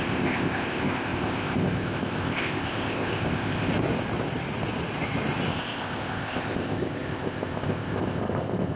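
Wind rushing over the microphone and road noise from a motorcycle riding in city traffic, with a brief sharp knock about four seconds in.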